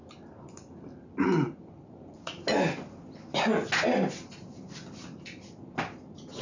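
A man coughing hard several times and clearing his throat, choking on a mouthful of soup that has caught in his throat.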